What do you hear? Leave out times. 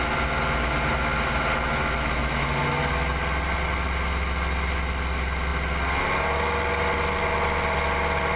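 Ultralight trike's engine running steadily in flight, with wind rushing over the wing-mounted microphone.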